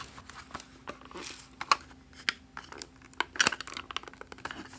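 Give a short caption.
Small plastic toy cases handled over a glass bowl and sequins shaken out into slime: irregular plastic clicks, taps and crinkly rustling, over a faint steady hum.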